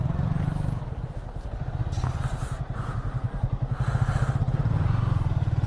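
Sport motorcycle engine running at low speed as the bike rolls along, a steady low throb that swells from about three and a half seconds in and eases off near the end.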